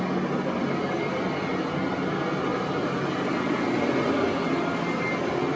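Royal commercial upright vacuum cleaner running steadily: an even, loud rush of motor and air with a faint high whine.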